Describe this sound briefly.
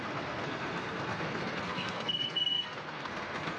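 Ride-on miniature steam railway rolling along, a steady rattle and clatter of the small passenger cars on the track.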